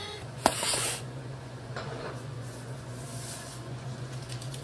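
Room tone of a small café: a steady low hum from running equipment, with a sharp knock about half a second in and a fainter click a second later.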